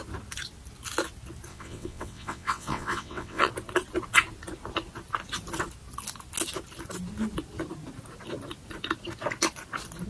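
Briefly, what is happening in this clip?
Close-miked chewing of a crispy fried dynamite lumpia, a chili pepper wrapped in spring-roll wrapper: steady, irregular crunching and crackling of the wrapper between the teeth, with wet mouth sounds.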